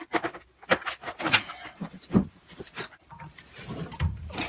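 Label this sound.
hand tools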